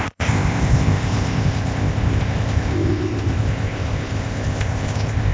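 Steady hiss of a hot wok sizzling as coconut milk is poured onto fried spice paste, with a low hum underneath. The sound drops out completely for a moment less than half a second in.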